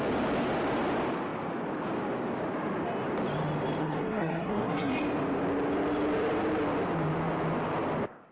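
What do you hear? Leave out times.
City street traffic: cars passing in a steady wash of engine and tyre noise.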